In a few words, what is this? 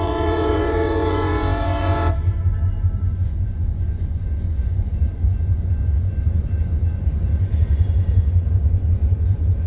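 diesel locomotive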